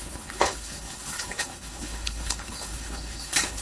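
Puppies suckling from their mother, making scattered small wet smacking clicks over a low steady hum.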